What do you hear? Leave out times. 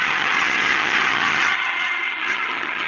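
Boeing C-17 Globemaster III's four turbofan engines running in flight overhead.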